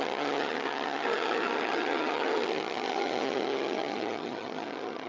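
Dirt late model race car engines running hard at full throttle just after a green-flag restart, their pitch swelling and easing as the cars race through the turn, fading somewhat near the end.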